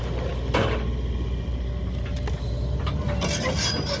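A 135D excavator's diesel engine running steadily while its bucket and tracks crush a wrecked motorhome, breaking wood, sheet metal and glass: one sharp crash about a second in, then a run of crackling and clinking debris near the end.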